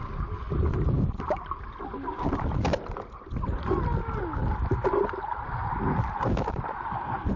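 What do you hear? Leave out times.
Muffled underwater churning and bubbling with irregular thumps and surges, as a swimmer kicks close to a waterproof compact camera held below the pool surface. A faint steady whine runs underneath.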